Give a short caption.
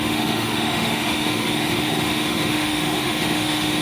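Large vertical band saw running steadily with a constant mechanical hum as trembesi (rain tree) timber is sawn into planks.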